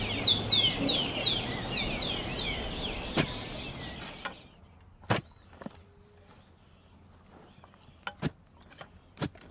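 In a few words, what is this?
digging tool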